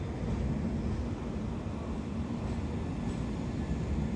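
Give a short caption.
A passenger train of LHB coaches rolling in along the platform: a steady rumble of wheels on rail, with a few sharp clicks.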